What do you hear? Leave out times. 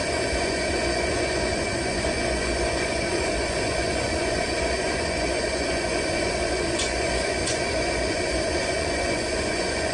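Main burner of a vintage 1940s Preway P4521 two-burner camp stove running steadily under a pot of water, an even hiss of burning fuel.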